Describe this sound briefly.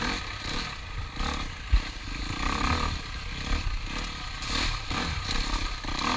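Motor engines running and revving, with clattering.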